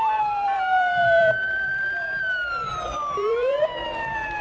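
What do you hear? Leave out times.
Several emergency-vehicle sirens from fire and rescue vehicles sound together, out of step with one another, switching between long rising-and-falling wails and quick yelps. A few short blasts of an air horn cut in.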